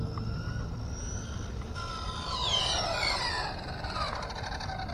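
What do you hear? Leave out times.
Team Associated DR10 RC drag car's electric motor and gear drive whining.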